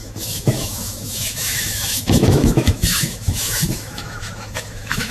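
Paper and cardstock rustling and sliding on a tabletop as a handmade card is handled and pressed together, with a soft thump about two and a half seconds in and scattered small taps.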